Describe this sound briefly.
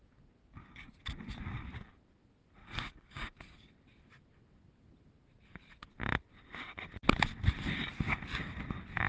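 Close handling noise as a caught bluegill is taken off the hook by hand.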